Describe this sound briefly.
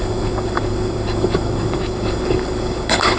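Car engine idling with the car pulled over.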